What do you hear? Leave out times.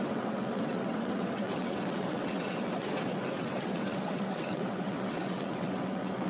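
Truck engine running under load, heard inside the cab with rattle and road noise. The engine pitch climbs and levels off as the driver works through the gears.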